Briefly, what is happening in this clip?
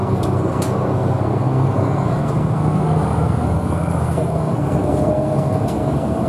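Scania L94UB bus's rear-mounted 9-litre five-cylinder diesel heard from inside the passenger cabin while under way: a steady low engine note, with thin whines that rise in pitch as the bus gathers speed.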